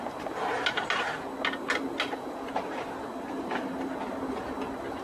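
A handful of sharp metallic clicks and clinks from the motorcycle's rear rack mounting bolts, their fitting and hand tools being handled as the bolts are taken out, bunched in the first half and loudest about one and a half seconds in.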